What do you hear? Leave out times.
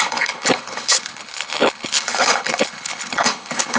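Hard plastic clicks, knocks and rustling as a bagless cylinder vacuum cleaner is picked up and handled and its clear dust container is unclipped, with the motor off.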